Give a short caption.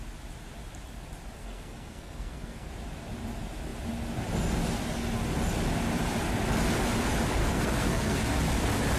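Indian Railways WAG-7 electric locomotive approaching and passing close by.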